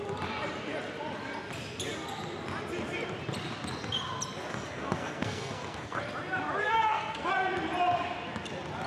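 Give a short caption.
Basketball being dribbled on a hardwood court in a large gym, under a steady mix of players' and spectators' voices talking and calling out.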